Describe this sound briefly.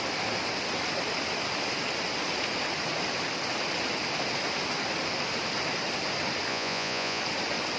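Mountain stream rushing over boulders in white-water rapids, a steady, even rush of water.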